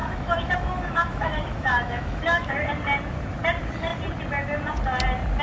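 Children's high-pitched voices talking inside a car, over the steady low rumble of the car cabin.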